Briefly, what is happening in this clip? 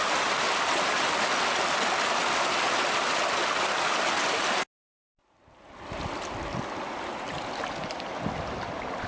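Small rocky brook tumbling over stones: a loud, steady rush of running water.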